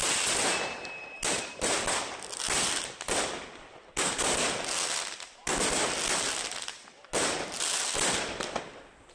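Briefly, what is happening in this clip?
Fireworks going off. It opens with a whistling firework falling in pitch.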